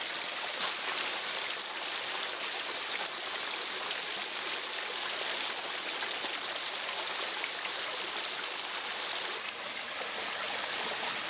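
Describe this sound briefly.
Stream water rushing over rock ledges and small waterfalls into a shallow pool: a steady, even hiss of moving water.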